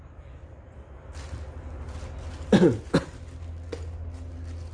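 Two short throat sounds from a person, close together about three seconds in, over a low steady hum.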